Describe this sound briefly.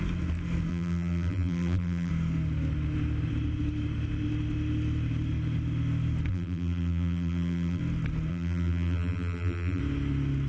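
Motorcycle engine running at road speed, its note stepping in pitch a few times as the rider changes gear, with a steady rush of wind noise over it.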